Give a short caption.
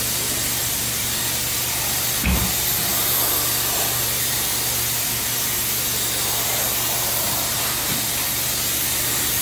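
Graco Pro Xp60 electrostatic air spray gun hissing steadily as it atomizes catalyzed acrylic enamel at low air pressure.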